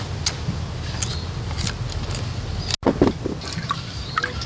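Hand peeler scraping the skin off a raw pumpkin wedge in short, crisp strokes. About three seconds in, a single loud thump.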